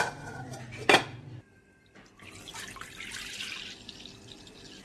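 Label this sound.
pouring liquid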